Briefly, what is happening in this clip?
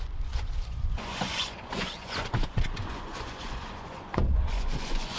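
Plastic bag crinkling and rustling in bursts as a folded fabric curtain is wrapped in it, over wind rumbling on the microphone.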